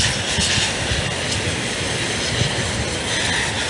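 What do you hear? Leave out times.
High-pressure water jet spraying a motorcycle in a wash bay, a steady hiss of spray with a few short louder bursts now and then.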